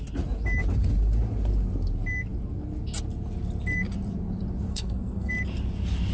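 A car's warning chime beeping four times, evenly, about every second and a half, over the low steady rumble of the running car. A few small clicks, and a heavier low thump about a second in.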